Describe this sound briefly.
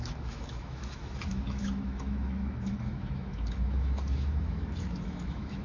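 Low, steady rumble of a car heard from inside the cabin, with faint small clicks of someone eating a burger.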